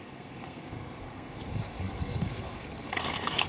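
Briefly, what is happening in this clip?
Cricket chirping in trains of quick, high pulses.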